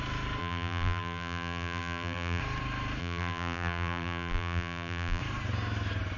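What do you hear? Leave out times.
Suzuki KingQuad 750 ATV's single-cylinder engine running steadily while riding, its pitch rising and falling a little with the throttle.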